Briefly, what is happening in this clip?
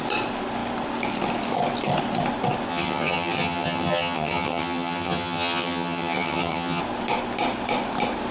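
Wire hand whisk stirring pancake batter in a glass mixing bowl, the wires scraping and clinking against the glass.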